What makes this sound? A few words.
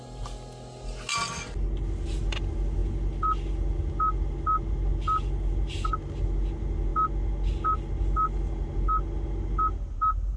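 car engine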